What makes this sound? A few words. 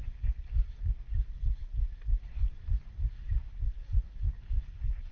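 mountain bike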